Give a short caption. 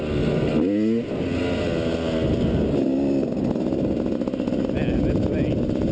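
2012 KTM 250 XC-W single-cylinder two-stroke dirt bike engine running under way.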